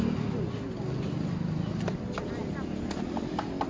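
Crowd chatter with a motor vehicle engine running close by, and a few sharp cracks in the second half.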